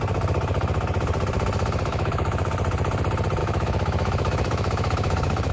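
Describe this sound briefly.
Small single-cylinder engine of a two-wheel hand tractor running steadily under load as it plows flooded paddy mud, with a rapid knocking beat.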